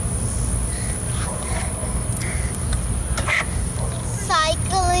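A child's high-pitched voice calls out several times near the end, in short cries that bend up and down in pitch, over a steady low outdoor rumble and a thin, steady high insect buzz. A single sharp click or knock comes about three and a half seconds in.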